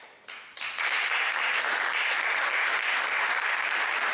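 Audience applauding. A couple of scattered claps come first, then full, steady applause from about half a second in.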